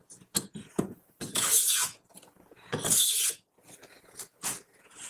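Sargent No. 400-series iron hand plane with a freshly sharpened blade taking shavings along a board edge: two long hissing planing strokes, with sharp knocks as the plane is set on and lifted off the wood.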